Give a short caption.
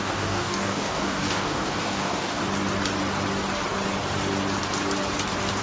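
Steady rain with scattered individual drop ticks, over a low sustained droning tone that fades in and out: a rain-sound delta-wave relaxation track.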